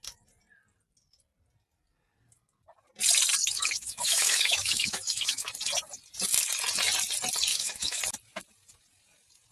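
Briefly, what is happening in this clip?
Sweet potato slices sizzling in hot oil in a metal wok.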